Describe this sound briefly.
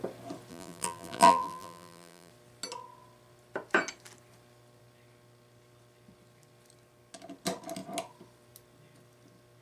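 Metal wheel spokes and hand tools clinking against each other and the hub, with short metallic rings.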